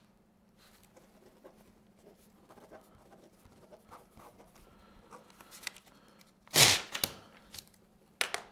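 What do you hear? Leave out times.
Ballpoint pen scratching faintly on a spiral notepad.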